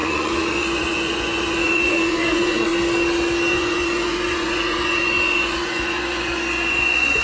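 Tesvor M1 robot vacuum cleaner running: a steady motor and suction hum with a high whine that swells and fades.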